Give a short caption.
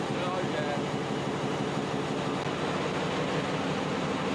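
Engine-room din of one of the ship's MAN V20 diesel generator engines running steadily under part load, a dense, even drone with a fast firing rhythm and a ventilation hum.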